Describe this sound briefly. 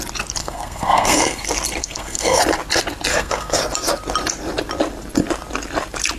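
Close-miked eating: a person biting into and chewing soft pancakes filled with greens and egg, with irregular small crunches and mouth sounds.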